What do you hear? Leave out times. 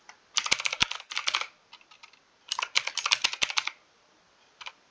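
Mechanical keyboard typing.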